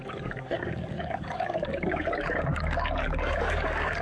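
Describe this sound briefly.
Underwater water noise around a freediving spearfisherman, with scattered sharp clicks.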